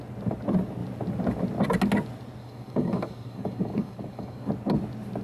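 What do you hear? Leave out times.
Irregular clicks and knocks of a hand tool and plastic trim as the dashboard and instrument-cluster surround of a Dodge Neon SRT-4 are worked on, with a steady low hum underneath.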